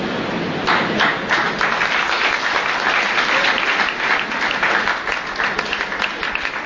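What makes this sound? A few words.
applause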